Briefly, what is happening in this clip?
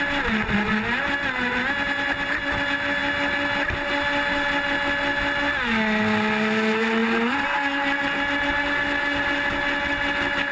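Pro Boat radio-controlled speedboat's motor running at high speed with a steady whine over the rush of water; its pitch dips briefly and recovers several times.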